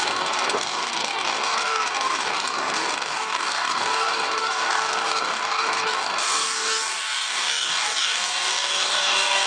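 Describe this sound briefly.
Small two-stroke engine of a radio-controlled drag car running at a high, steady pitch.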